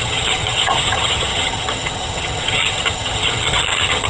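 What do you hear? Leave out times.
Sheet of paper rustling and crinkling as it is folded and creased by hand, with a few sharper crackles scattered through, over a steady low hum.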